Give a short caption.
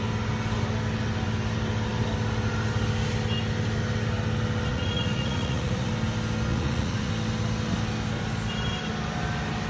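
Diesel engine of heavy asphalt-paving machinery running steadily at a constant pitch, with no revving.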